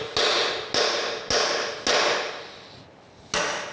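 Hammer blows ringing on metal as wedges are driven between the cylinder head and body of a steam locomotive stoker engine, to work the stuck head off its dowel pins. Four blows come about half a second apart, then after a pause one more near the end, each with a short metallic ring.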